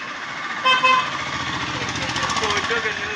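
Street traffic with a short vehicle horn toot about half a second in, then a steady traffic din that slowly fades, with faint voices in it.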